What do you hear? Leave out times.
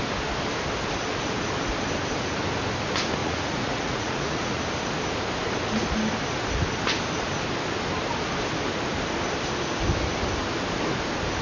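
A steady, even hiss.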